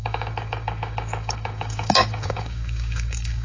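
A spoon clinking quickly against a pot or container, a run of small even clinks about eight a second, with one sharp louder clink partway through.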